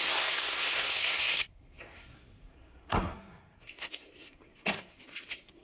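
Hot oil poured over abalone in their shells, sizzling loudly for under two seconds and then cutting off suddenly. Then sharp clicks and snips as scissors cut open a sea urchin's spiny shell: one loud click about two and a half seconds in, and a run of smaller ones a second later.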